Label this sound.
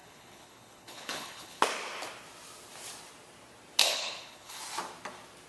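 ball impact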